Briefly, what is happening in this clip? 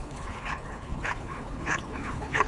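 Waterbirds calling over and over, a run of short honking and quacking calls, some rising and falling in pitch.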